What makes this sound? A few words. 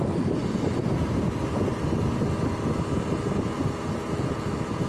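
electric motorbike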